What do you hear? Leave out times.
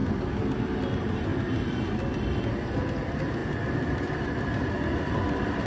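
Kachoris frying in a large iron kadhai of hot oil over a fire: a steady low rumble with a lighter hiss over it.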